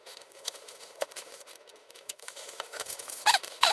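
Blue masking tape being peeled off a painted plastic model airplane after spraying: small crackles and crinkles, then two louder tearing rips near the end.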